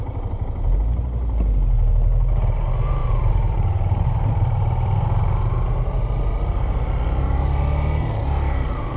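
Car driving along a road: steady low engine and road rumble, louder from about half a second in, with a faint whine that rises and falls in pitch.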